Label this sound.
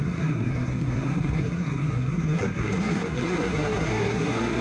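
race car engine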